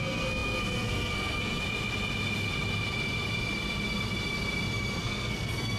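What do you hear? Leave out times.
Seoul Subway Line 2 electric train pulling into the station and braking to a stop: a steady rumble of wheels on rail with several motor whines slowly falling in pitch as it slows.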